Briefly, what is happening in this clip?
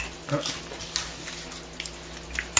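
A few sharp, scattered clicks and taps of a fork against a dish while a salad is eaten.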